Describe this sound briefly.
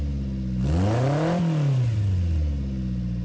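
Subaru Sambar's 660 cc four-cylinder engine started for the first time through its newly fitted custom exhaust and muffler.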